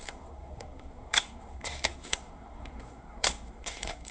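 1960 Leica M3's cloth focal-plane shutter fired twice, each firing a sharp click followed by a few lighter clicks. It is set to 1/15 s, the speed at which the repairer says this shutter gives a slight squeal.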